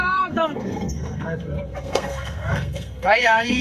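A vehicle engine idling with a steady low hum, heard from inside the cab.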